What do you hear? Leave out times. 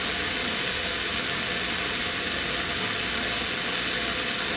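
Steady static hiss from a 1950s Loewe Opta Moderna tube radio's speaker, tuned between stations so that no broadcast comes through.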